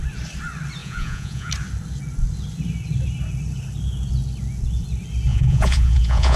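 Birds calling over a steady low outdoor rumble. Just before the end comes a sharp knock as a swim jig rod is swept back on a hookset, followed by a louder wash of water noise as the hooked bass splashes.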